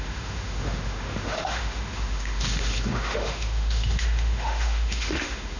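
Shallow stream water trickling and dripping, with scattered sharp drips and a few small plops.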